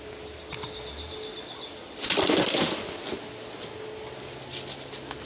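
Wild turkey wings flapping hard in a short, rapid burst of beats about two seconds in, lasting under a second.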